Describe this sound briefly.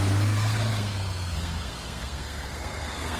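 Street traffic and vehicle engines running on a wet road, with background voices. The sound changes abruptly several times.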